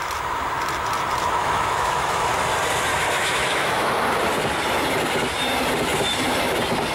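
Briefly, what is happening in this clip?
Electric double-deck regional passenger train passing close by, its wheels rumbling and clattering on the rails. It grows louder as it approaches, holds.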